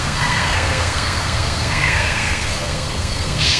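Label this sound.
animal call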